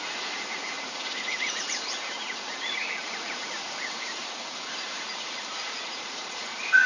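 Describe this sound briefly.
Birds calling over a steady background hiss.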